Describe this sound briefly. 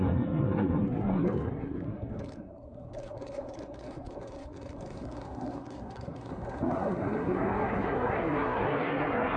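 Military fighter jets flying low past.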